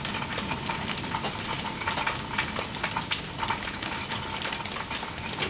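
Steady rain falling, with many irregular drips and taps of water.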